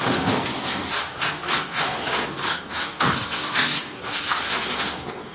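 Quick rubbing strokes on ceramic wall tiles, about three a second, as grout is worked into the tile joints by hand.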